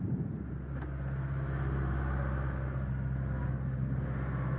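A steady engine hum that sets in about half a second in and holds level, over a noisy wind-like haze.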